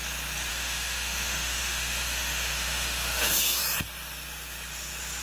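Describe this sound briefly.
Carpet extractor's hand spotting tool sucking solution out of carpet: a steady rushing hiss over a low machine hum.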